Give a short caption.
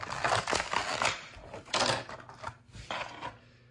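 Clear plastic packaging crackling and clicking as a small die-cast toy tractor is pulled out of its tray.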